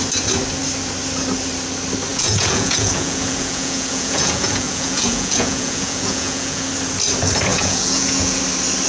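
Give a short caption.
Hydraulic excavator's diesel engine running steadily while its bucket is dragged over loose soil and stones to level a road bed, with scattered knocks and clatters of rubble and steel.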